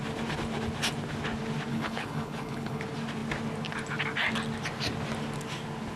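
Maltese dog panting and breathing hard as it wrestles with a hand on a blanket, with scattered rustles and scuffs and one louder sharp noise about four seconds in. A steady faint hum runs underneath.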